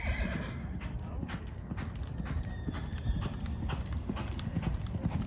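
Hoofbeats of a quarter horse loping on a dirt arena: a steady run of soft thuds and clicks.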